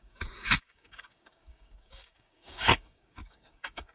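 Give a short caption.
Workshop handling sounds from wooden cabinet parts: a string of short, sharp knocks and clatters with scraping of wood.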